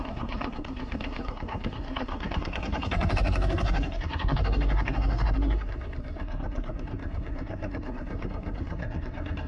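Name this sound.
van engine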